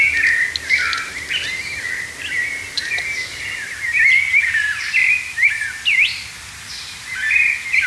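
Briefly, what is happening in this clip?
A chorus of songbirds chirping and singing together, many short calls sliding up and down and overlapping without a break.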